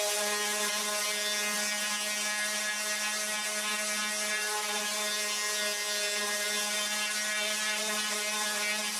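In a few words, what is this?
orbital sander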